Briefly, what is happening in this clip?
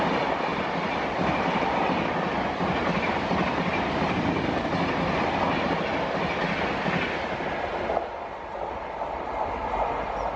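WAP-5 electric locomotive sounding a long, steady horn as it approaches at speed.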